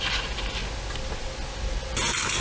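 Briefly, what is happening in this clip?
Paper leaflets and a small card being handled.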